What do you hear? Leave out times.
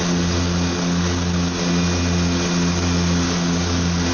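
Cockpit noise of a de Havilland Canada DHC-6 Twin Otter floatplane's twin turboprop engines on final approach for a water landing.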